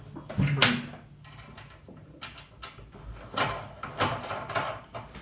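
Bosch PBD 40 drill press's head being unclamped and lowered on its column: a knock about a second in, short metal scraping and clunks a few seconds later, and a click near the end.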